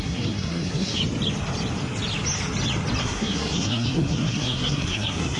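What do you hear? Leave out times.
Engine of a Nissan bus running as the bus drives slowly along the street, a steady low rumble.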